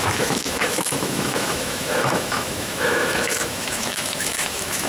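British shorthair cat biting and chewing a green plant leaf: a run of short, sharp crunches and crackles, the loudest about a second in.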